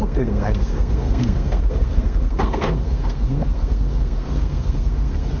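Ramen shop background: indistinct voices over a steady low hum, with a short burst of noise about two and a half seconds in.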